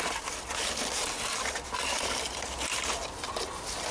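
Grass and leaves rustling and crackling as they brush against the camera, with scattered handling clicks, the sharpest a snap about three seconds in.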